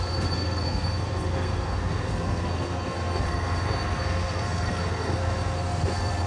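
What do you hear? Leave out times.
Kuranda Scenic Railway passenger train running steadily around a curve, heard from inside a carriage: a constant rumble of wheels on track. A high-pitched squeal from the wheels on the curve comes and goes several times.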